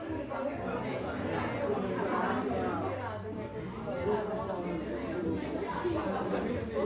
cafe cafetino, old town, Ljubljana - streams ... passers by, radio, words, reflections, times
sitting by the window, looking outside, inner and outer through words, voices, short radio with my phone and radio aporee
Ljubljana, Slovenia